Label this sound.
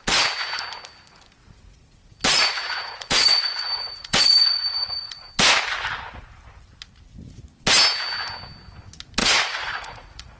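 gunshots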